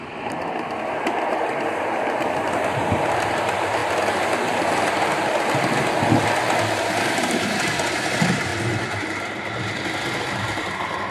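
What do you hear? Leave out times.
OO gauge model train running along the track, a steady running noise with irregular clicking of wheels over rail joints and points as it passes close.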